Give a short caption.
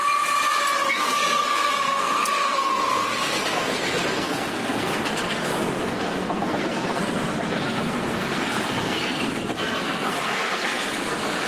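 Diesel freight locomotive's multi-tone air horn sounding three blasts, the third longer, as the train approaches a grade crossing.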